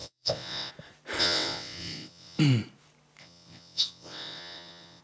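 A man breathing close to a microphone: a breathy exhale, then a short loud voiced sigh that falls in pitch. Two sharp clicks come, one near the start and one about four seconds in.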